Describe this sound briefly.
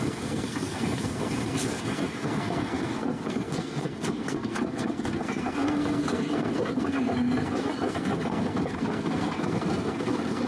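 Automatic car wash brushes scrubbing and slapping against the windshield and side windows, heard from inside the car.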